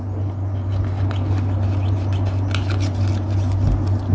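Small metal scissors snipping through the edge of a plastic sachet: a few faint, short, crisp cuts.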